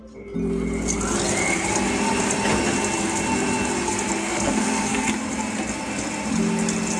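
A 1000 W stand mixer starts about half a second in and runs steadily, its beater churning half-frozen ground pork and ice cubes in a stainless steel bowl, with a faint motor whine over the churning noise.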